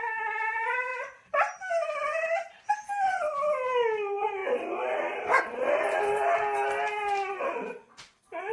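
Siberian husky howling in a run of drawn-out, wavering howls, about five in all with short breaks between them. The one from about four and a half to seven and a half seconds in is the longest and harsher than the rest.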